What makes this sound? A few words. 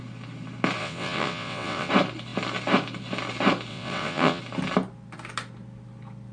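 record player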